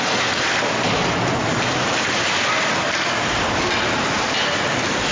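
Ice hockey game heard from the stands of a rink: a steady wash of noise from skates on the ice, sticks and the crowd, with no single sound standing out.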